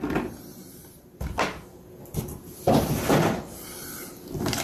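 Clear plastic blister tray being handled and set down on a wooden table: a sharp click about one and a half seconds in, then a few soft knocks and rubs of plastic.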